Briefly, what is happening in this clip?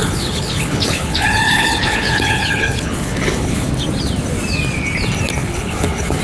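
Birds calling.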